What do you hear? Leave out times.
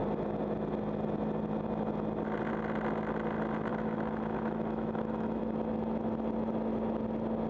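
Kawasaki Ninja 300's parallel-twin engine running at steady cruising revs on the move.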